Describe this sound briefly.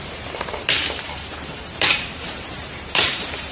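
Water pouring and splashing out of a plastic basin as figs are washed: two long pours.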